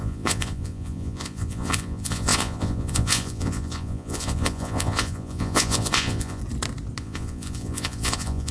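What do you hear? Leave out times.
Wood fire of split logs and green spruce boughs crackling: a steady run of small irregular pops with a few loud sharp snaps.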